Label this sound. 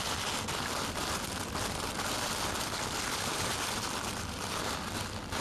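plastic bag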